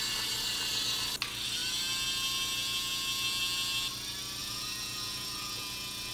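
Toy tower crane's electric winch motor whirring steadily as it lowers the grab claw on its cable. There is a click about one and a half seconds in, and the tone shifts slightly and gets a little quieter about four seconds in.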